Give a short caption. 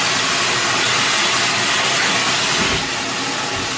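Bathroom sink faucet running steadily into the basin.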